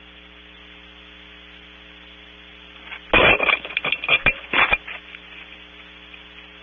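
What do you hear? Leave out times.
Barn owl landing at its nest cavity and clambering in.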